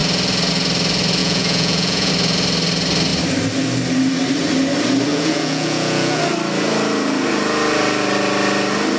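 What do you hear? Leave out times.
Chevrolet LS3 376-cubic-inch V8 crate engine on an engine dynamometer, idling.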